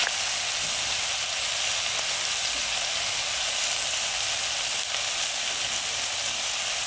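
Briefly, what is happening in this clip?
Chunks of meat sizzling in hot oil in a non-stick frying pan, a steady frying hiss.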